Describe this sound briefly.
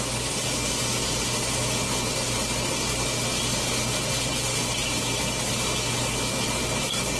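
Steady rushing noise with a constant low hum, and a few light clicks and knocks from food preparation on the counter.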